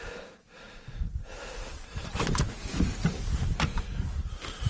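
A few sharp knocks and rustles as a large walleye is handled and lifted out of a landing net on the boat floor, over a steady low rumble.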